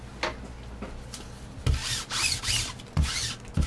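Sticky lint roller rolled across a table mat, its adhesive sheet crackling as it peels off the surface. It starts about two seconds in: one longer stroke, then a few short, quick ones.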